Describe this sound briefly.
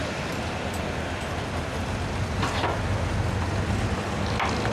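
A motor vehicle running nearby.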